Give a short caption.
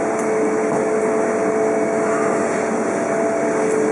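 Steady machine hum over a hiss, holding a few constant tones.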